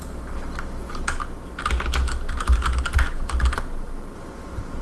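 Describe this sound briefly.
Typing on a computer keyboard.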